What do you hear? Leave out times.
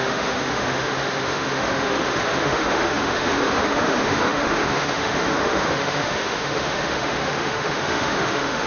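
Model aircraft's engine and propeller running steadily in flight, heard close up from a camera on board, over a constant rush of wind. The engine note shifts slightly in pitch as the plane manoeuvres.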